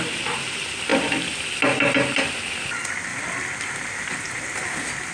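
Potato and gram-flour pakoras deep-frying in hot oil, a steady sizzle from the bubbling oil. A few sharp clicks of a spoon knocking against the crisp pakoras come in, the loudest cluster about two seconds in.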